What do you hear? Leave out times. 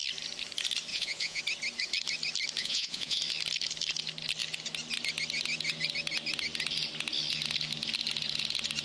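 Swiftlet calls: a dense, continuous chatter of rapid high chirps, with a faint low steady hum beneath. This is a swiftlet-house lure track, the kind played through speakers to draw swiftlets in to roost and nest.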